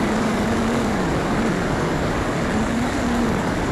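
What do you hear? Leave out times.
Jodel airplane's engine and propeller running in flight, heard through an onboard camera as a loud steady rush of wind and propeller noise. A low engine hum under the rush keeps rising and falling slightly in pitch.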